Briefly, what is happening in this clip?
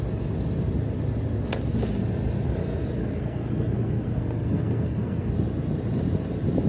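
Motorcycle engine running steadily while riding, a continuous low hum with road and wind noise.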